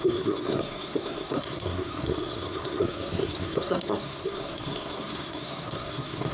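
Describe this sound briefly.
Scuba diver breathing through a regulator underwater.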